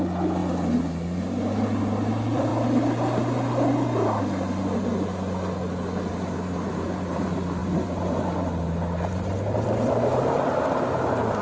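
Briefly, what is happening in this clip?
4WD SUV engines revving hard while doing wheelspins and skids through mud and gravel.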